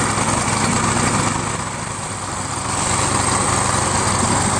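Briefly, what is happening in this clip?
Small petrol engine of a wooden river passenger boat running steadily, with water and wind hiss.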